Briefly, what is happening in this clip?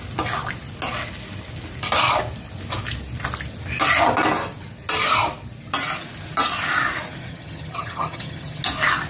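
Metal spatula stirring and scraping boiled chickpeas through thick masala gravy in a metal kadhai, with irregular scrapes and clinks against the pan over a low sizzle from the frying masala.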